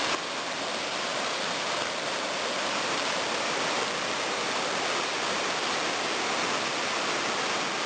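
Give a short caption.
Loud, steady rush of falling water, as of a waterfall or fast river.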